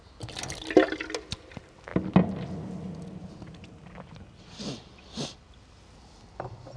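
Red wine spat into a handheld spittoon bucket, the liquid splashing and dripping into it, followed by a few light knocks.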